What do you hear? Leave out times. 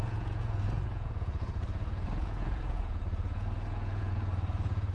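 Motorcycle engine running steadily at low speed, a continuous low throb.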